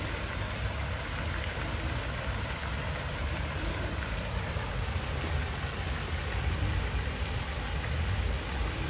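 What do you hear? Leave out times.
Row of small vertical fountain jets splashing steadily into a shallow pool, a constant even rush of falling water.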